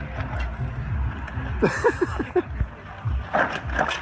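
Mountain bike tyres and frame knocking onto a wooden picnic table as the rider hops up: a clatter of sharp knocks about halfway through, then two more knocks near the end as the bike settles on the tabletop.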